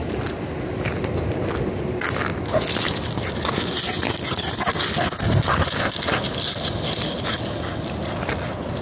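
Crunching and scuffing of steps on gravelly dirt and rubble, starting about two seconds in, loudest a few seconds later and dying away about seven seconds in.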